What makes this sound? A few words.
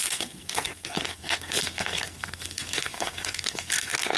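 wax paper pack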